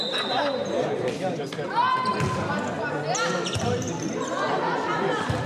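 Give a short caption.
Volleyball match in a school gym, echoing: many overlapping voices of players and spectators calling out, with thumps of the ball being bounced and struck.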